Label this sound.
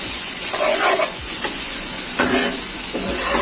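frying onions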